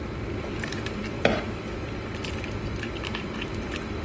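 Metal spoon stirring thin broth in a ceramic-coated pan: soft wet sloshing with faint clicks, and one sharper clink of spoon on pan about one and a half seconds in.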